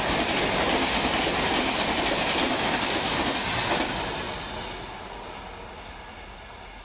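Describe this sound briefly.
Express train passing at speed.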